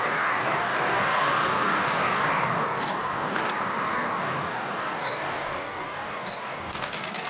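Canon EOS M5 camera shutter firing: a quick double click about three seconds in, then a rapid burst of about eight shots near the end, over a steady background hiss.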